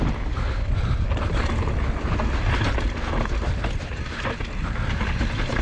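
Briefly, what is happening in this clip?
Wind buffeting an action-camera microphone as a mountain bike descends a dirt trail. Tyres roll over dirt and gravel, and the bike rattles and knocks over rocks and roots.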